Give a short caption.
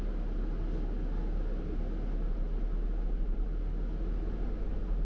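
Steady low rumble of a double-decker bus's engine and running gear, heard from inside the bus.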